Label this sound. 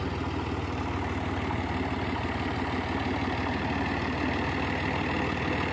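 tractor engine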